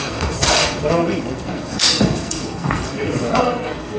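Longswords clashing in a sparring bout: one sharp, loud strike about halfway through, with a softer scuffing noise before it and murmured talk around.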